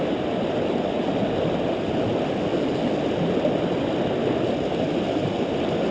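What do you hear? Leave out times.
Fast river current rushing and splashing against a rock right beside the microphone, a steady, unbroken wash of water.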